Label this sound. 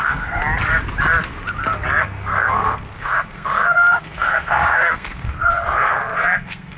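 goose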